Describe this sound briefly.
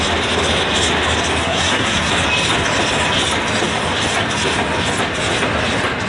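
Peppercorn A1 Pacific steam locomotive 60163 Tornado running past close by at speed, loud, with a quick steady beat over the clatter of its wheels on the rails.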